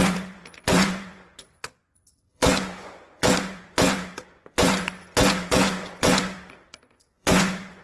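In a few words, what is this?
pistol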